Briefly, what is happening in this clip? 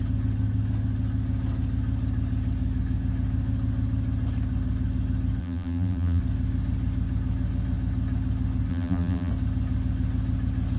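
The 1981 Chevrolet C70 truck's 6.0-litre gas V8 running steadily at an even speed, with no revving.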